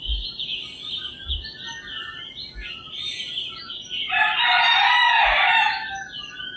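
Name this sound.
rooster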